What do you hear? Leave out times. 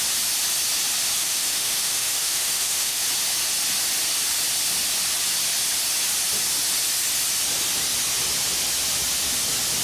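Loud, steady hiss of steam escaping from a standing steam tank locomotive.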